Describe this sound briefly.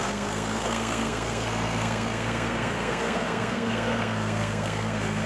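Mahindra 575 DI tractor's four-cylinder diesel engine running hard under heavy load, pulling a loaded trailer through mud with its front wheels lifted off the ground.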